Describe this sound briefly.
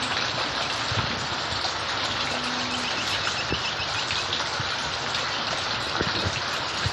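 Steady rain, with occasional sharper drips standing out, and a few faint bird calls.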